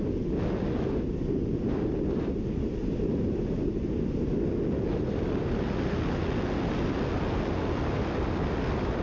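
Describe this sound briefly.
Wind buffeting the microphone of a camera riding on a road bike during a fast descent: a loud, steady low rumble, with a hiss of rushing air that fades and returns several times.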